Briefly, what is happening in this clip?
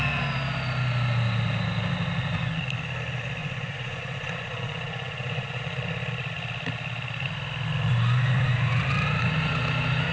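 Yamaha Virago XV535 motorcycle's air-cooled V-twin engine running while riding.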